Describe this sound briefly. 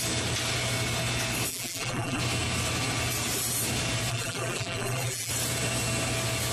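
Steady machinery noise of a poultry processing line, with its overhead shackle conveyor and processing machines running and a constant low hum.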